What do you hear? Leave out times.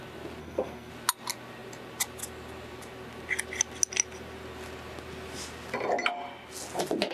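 Steel tool-holder parts clinking and clicking as a collet chuck's nut and collet are handled, unscrewed and refitted by hand: a long run of light metal taps and knocks, some with a short ring.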